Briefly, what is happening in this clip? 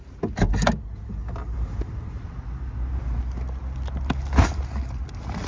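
Car, heard from inside.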